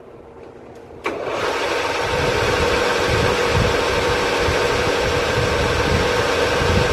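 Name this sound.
milling machine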